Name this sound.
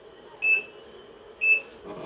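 heat press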